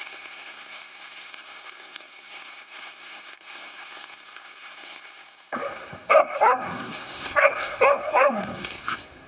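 A burning trail of powder fizzes and hisses steadily for about six seconds. Then a dog barks about five times in quick pairs, and the sound fades out.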